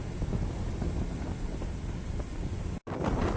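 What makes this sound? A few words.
wind noise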